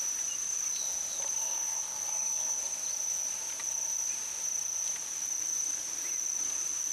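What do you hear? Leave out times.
Steady, unbroken high-pitched insect buzz, an outdoor chorus of insects.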